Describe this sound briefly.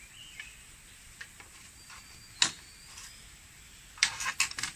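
Thin split-bamboo strips clicking and clattering against each other as they are woven by hand through a bamboo-slat lattice, in irregular sharp clicks and short clattering runs.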